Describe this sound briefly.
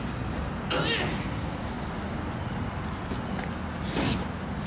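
Lengths of pipe knocking and scraping against each other and the cardboard box as they are handled, in several separate clatters.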